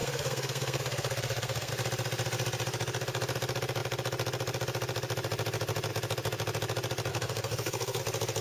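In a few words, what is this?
motorcycle engine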